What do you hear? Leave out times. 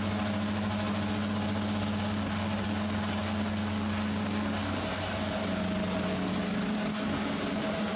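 Heavy diesel engine of a Mitsubishi Fuso dump truck running steadily at idle while it stands for loading.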